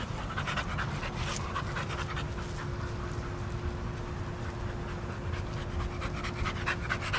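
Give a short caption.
Dogs panting close by, steady and continuous, over a steady low hum.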